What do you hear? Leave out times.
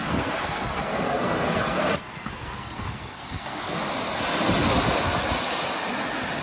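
Wind buffeting the microphone over small waves washing on the beach: a steady rush that swells and eases, with low rumbling gusts.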